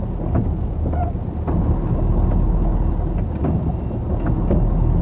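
Engine and road noise of a moving vehicle heard from inside the cab through a dash camera's microphone: a steady low rumble with a few faint clicks.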